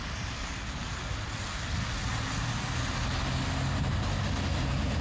Soundscapes > Urban
A bus passing the recorder in a roundabout. The sound of the bus engine can be heard along with sound of rain. Recorded on a Samsung Galaxy A54 5G. The recording was made during a windy and rainy afternoon in Tampere.
passing, bus, rain